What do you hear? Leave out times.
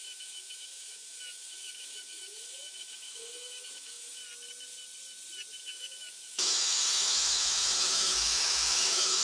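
Angle grinder with a sanding disc running and sanding a wooden knife handle, a steady high-pitched grinding noise.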